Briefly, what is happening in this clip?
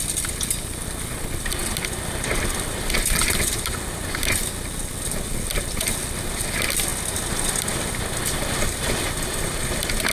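Mountain bike riding down a rough dirt and rock trail: a steady low rumble of tyres and wind on the microphone.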